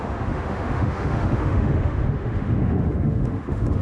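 Wind buffeting the camera microphone, a steady rumbling roar.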